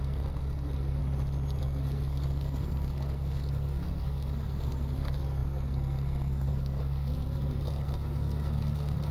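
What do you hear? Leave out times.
Car driving, heard from inside the cabin: a steady low engine hum over road and tyre noise on a snow-covered road.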